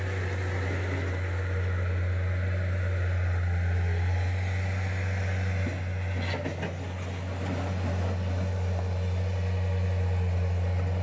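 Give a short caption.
Bobcat skid-steer loader's engine running steadily under load, with a few sharp knocks and clatters of bricks breaking away from a brick-veneer wall and falling as the bucket pushes into it.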